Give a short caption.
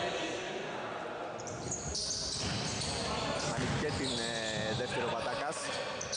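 Basketball bounced repeatedly on the hardwood floor of a gymnasium during play, with voices mixed in.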